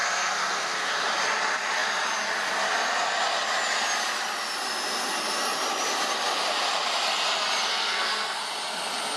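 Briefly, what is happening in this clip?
Turbine engine of a radio-controlled F-16 model jet running loudly on the ground, a steady jet rush with a high whine that wavers up and down in pitch.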